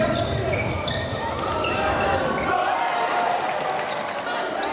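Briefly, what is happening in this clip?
Basketball being dribbled and bounced on a hardwood gym floor during live play, with players and spectators calling and shouting over it in a gymnasium.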